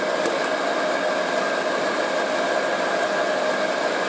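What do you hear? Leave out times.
Twin-shaft shredder running empty, its motor and gearbox giving a steady whine as the cutter discs turn.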